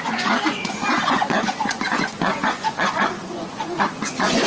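Young ducks calling: a busy, irregular run of short peeping quacks, several a second.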